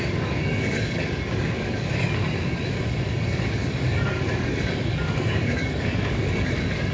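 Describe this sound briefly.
Empty covered hopper cars of a BNSF grain train rolling past: a steady, unbroken rumble of steel wheels on rail, with faint high, steady ringing tones above it.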